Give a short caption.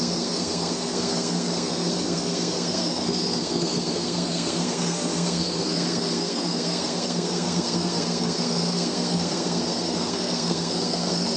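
Overhead flux-cored arc welding in a steel ship compartment.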